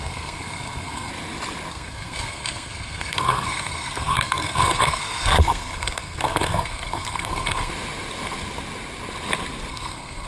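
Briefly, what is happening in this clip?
Sea water sloshing and washing over rocks at the waterline, heard by a camera that is partly submerged at times, which muffles it. The splashing swells irregularly.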